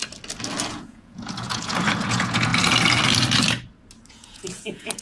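Battery-powered wooden toy train engine running with a whirring motor, its wheels rattling over the wooden track. The sound swells about a second in, is loudest for a couple of seconds, and stops abruptly about three and a half seconds in.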